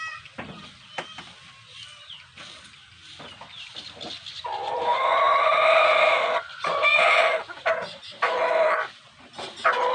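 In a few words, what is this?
rooster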